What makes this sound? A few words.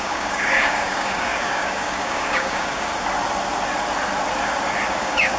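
waterbirds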